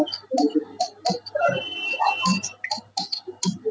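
Chalk writing on a blackboard: quick, irregular faint taps and scratches as letters are formed, with a brief high squeak of the chalk about two seconds in. The tapping stops just before the end.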